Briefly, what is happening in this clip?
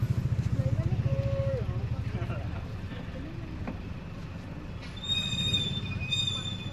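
Street traffic heard from a moving vehicle.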